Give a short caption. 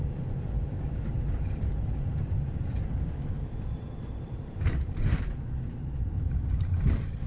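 Car driving on a paved road, heard from inside the cabin: a steady low rumble of engine and tyres.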